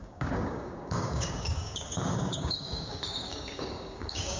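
Volleyball rally: several sharp hits of the ball on hands and forearms, with sneakers squeaking on the hall floor from about a second in.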